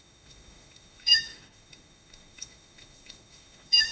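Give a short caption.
Jaguarundi lapping water from a basin: faint, irregular small wet clicks.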